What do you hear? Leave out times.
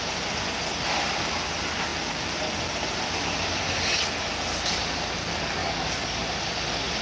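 Steady rushing noise of wind on the microphone, with a few faint brief rustles.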